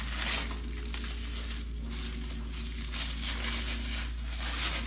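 Packaging crinkling and rustling as it is handled and opened, in several short bursts about a second apart, over a steady low hum.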